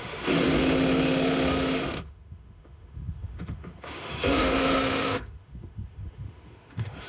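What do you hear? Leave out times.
Cordless drill-driver driving in the bracket's fixing screws: four short runs of the motor whine.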